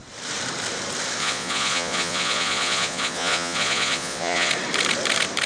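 Camera shutters clicking in rapid bursts, many frames at a time. A short high beep sounds near the end.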